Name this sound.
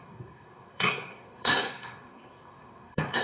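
dishes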